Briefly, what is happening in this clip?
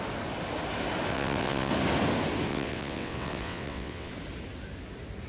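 Small waves breaking and washing up onto a sandy beach.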